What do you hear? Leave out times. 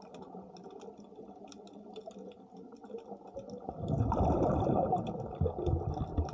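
A scuba diver breathing through a regulator underwater.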